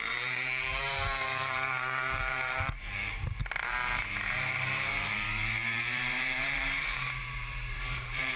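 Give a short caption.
Small two-stroke pocket-bike engine of a motorised beer-crate racer, heard close up from on board, revving high and dropping back again and again as it accelerates and slows through tight tyre chicanes.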